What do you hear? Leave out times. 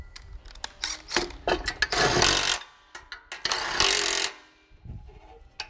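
Cordless impact driver with a long socket running nuts onto studs in several short bursts of rapid hammering, with clicks and rattles between them. The nuts are being tightened down to secure a belt guard.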